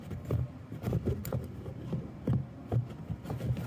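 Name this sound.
toys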